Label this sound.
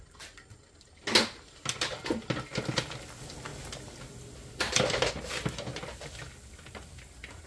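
cooking pot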